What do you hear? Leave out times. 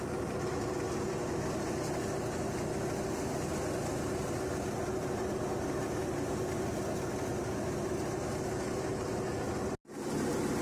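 Belt-driven wheat thresher running at full work: a loud, steady mechanical din with a low hum underneath.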